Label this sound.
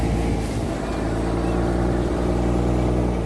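dump truck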